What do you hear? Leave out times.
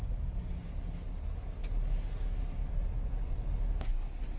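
Volvo D13 truck diesel running with a steady low rumble, heard from inside the cab.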